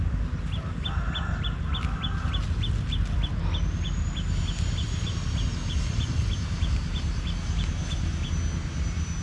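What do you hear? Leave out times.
Steady low outdoor rumble.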